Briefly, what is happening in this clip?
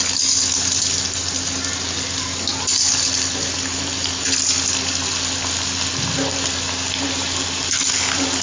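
Small lumps of mushroom pakoda batter deep-frying in hot oil in a steel kadai: a steady sizzle broken by irregular crackles and pops as more batter is dropped in.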